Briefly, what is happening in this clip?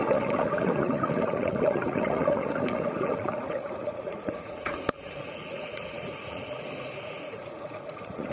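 Scuba diver breathing through a regulator underwater.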